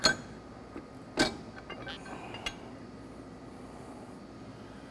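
A few short metallic knocks and clinks as the metal plates of a plate filter are slid along its rails and lifted out, the loudest about one and a half seconds in.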